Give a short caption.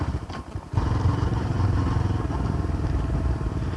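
Motorcycle engine running while ridden over a rough off-road trail, the revs rising and falling.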